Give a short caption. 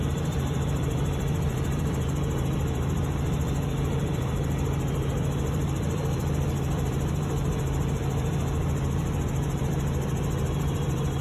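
Helicopter in flight heard from inside the cabin: a loud, steady mix of engine and rotor noise with a strong low hum, unchanging throughout.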